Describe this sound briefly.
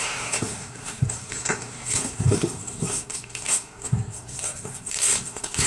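Folded paper airplane being creased flat and handled on a wooden tabletop: scattered rustles and crinkles of the paper, with a few knocks of hands and paper against the table.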